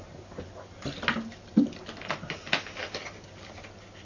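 A man gulping water from a plastic bottle: a few faint swallows and small clicks spread over the first three seconds, quieter near the end.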